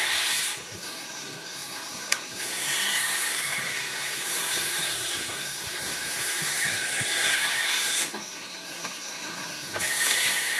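Wooden slats knocking and rubbing against each other as interlocking slatted pine pieces are handled and fitted together by hand, over a steady background drone of several held tones.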